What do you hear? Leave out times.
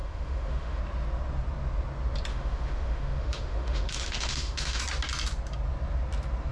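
Clicks and knocks of a lifeboat's inventory locker cover panel being handled and fitted back into place.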